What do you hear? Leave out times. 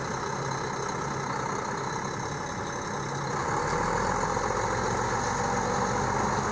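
Mack 12.0-litre inline-six diesel engine of a semi truck idling steadily.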